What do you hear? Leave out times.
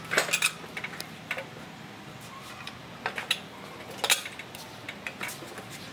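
Honda Chaly's small single-cylinder four-stroke engine running on the stand with the rear wheel off.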